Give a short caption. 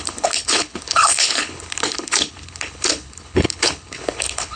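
Hands squishing, pressing and stretching glossy slime mixed with small foam beads, giving wet crackling and popping from trapped air.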